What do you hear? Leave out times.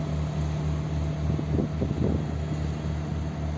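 Steady low hum of city street traffic and engines, with no single event standing out.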